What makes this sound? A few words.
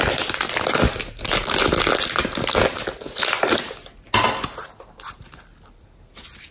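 plastic bag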